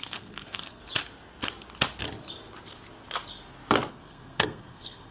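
Plastic packaging crackling as it is peeled off a block of egg tofu, with several sharp taps and knocks on a wooden cutting board.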